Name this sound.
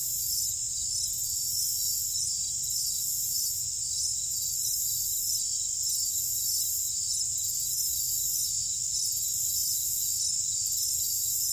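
crickets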